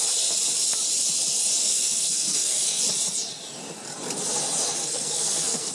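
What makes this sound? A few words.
wind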